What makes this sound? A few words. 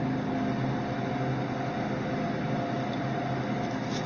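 machine hum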